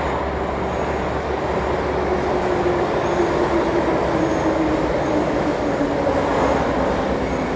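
Moscow Metro train running at the platform: a steady rumble with a whine that slowly falls in pitch over several seconds, over a low steady hum.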